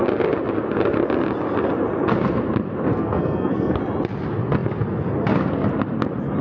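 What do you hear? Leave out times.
Aerial fireworks bursting in quick succession: a dense, continuous mass of bangs and crackling.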